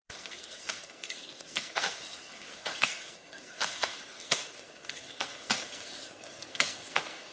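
Machete strokes swishing and chopping through tall grass stalks, about one a second, some in quick pairs.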